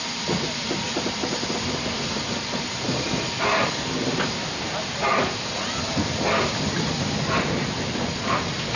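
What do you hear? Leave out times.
Steam hissing steadily from BR Standard 4MT 4-6-0 No. 75078 as it stands at the platform, with a faint steady hum beneath.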